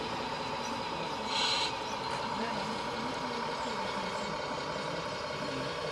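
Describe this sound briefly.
Radio-controlled scale-model construction machines running with a steady whine while a model wheel loader works its bucket.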